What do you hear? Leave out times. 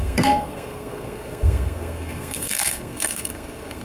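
Scattered light clicks and knocks with a few soft low thumps: a glass dish being handled and set down on the towels in a top-load washer's drum.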